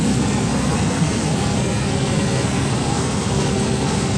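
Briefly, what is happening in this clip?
Interior of a 2012 Gillig Low Floor transit bus.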